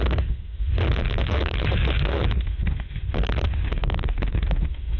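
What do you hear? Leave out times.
Wind buffeting the microphone of a knee-mounted action camera during a ski descent, a constant heavy rumble. Over it.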